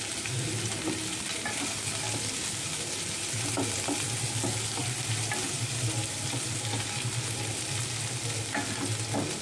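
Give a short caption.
Chopped onion and garlic sizzling steadily as they fry in hot mustard oil in a pan.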